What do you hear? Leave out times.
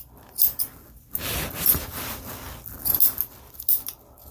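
Grooming scissors snipping the fur around a Shih Tzu's paw: a long string of short, crisp metal snips at uneven intervals, with a couple of brief stretches of softer rustling.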